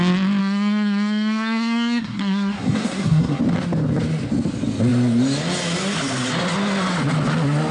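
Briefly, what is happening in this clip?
Rally car engines revving hard through corners, pitch climbing and dropping again and again with the gear changes, as one car after another passes: older BMW 3 Series saloons and a Skoda Fabia R5. A couple of hissing bursts of tyre noise break in.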